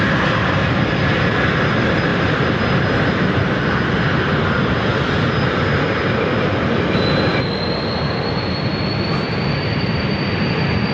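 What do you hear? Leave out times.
Jet engine noise of a British Airways Embraer E190's twin turbofans as the airliner comes in to land and rolls out on the runway, a steady loud rushing.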